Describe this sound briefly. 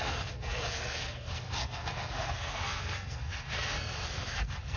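Paper towel rubbing and scraping against a foamy steel wheel rim under a gloved hand, in quick uneven wiping strokes, over a steady low hum.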